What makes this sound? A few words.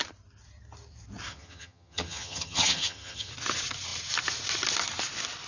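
paper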